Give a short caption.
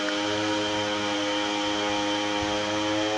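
An engine runs at a steady pitch.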